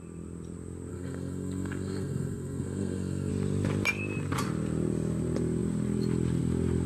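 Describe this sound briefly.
A baseball bat hitting pitched balls in batting practice.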